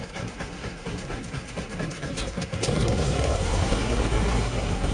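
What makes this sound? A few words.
aircraft engine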